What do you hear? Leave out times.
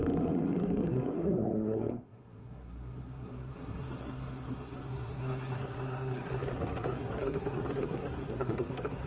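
Homemade vibrating table for powder coating jig heads: a computer fan motor with its blades broken off and a big screw as an off-centre weight, on springs.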